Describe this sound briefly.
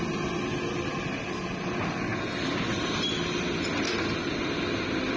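Hitachi hydraulic excavator's diesel engine running steadily as it digs and swings loads of soil, with a few sharp knocks.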